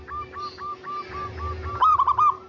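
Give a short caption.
Local zebra dove (perkutut) cooing in rapid runs of short, evenly spaced staccato notes.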